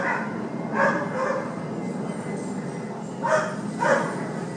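A dog barking repeatedly in short pairs of barks over a steady background noise.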